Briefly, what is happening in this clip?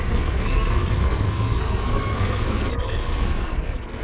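Traxxas Slash RC truck driven hard on a 4S LiPo battery, heard from its onboard camera: the electric motor whines up and down in pitch with the throttle over tyre and road noise and wind rumble on the microphone.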